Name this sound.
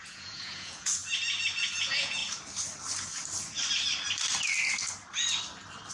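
animal calls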